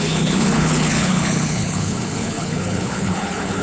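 A motor vehicle's engine running steadily, a low hum under general noise.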